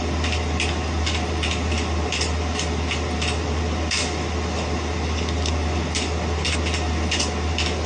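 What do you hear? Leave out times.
Typing on a computer keyboard: an irregular run of key clicks as DOS commands are entered.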